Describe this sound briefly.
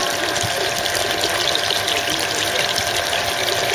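Water pouring and splashing steadily in a small running flow, an even, crackly trickle.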